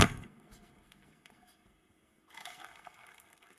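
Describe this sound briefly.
Tabletop handling noises from an electric kettle, plastic cups and alligator-clip leads.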